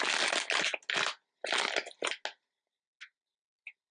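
Plastic snack bag being torn open and crinkled: a long rustling burst in the first second, then a few shorter crinkles that stop about two and a half seconds in.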